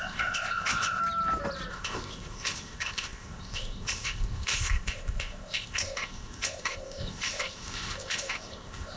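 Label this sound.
rooster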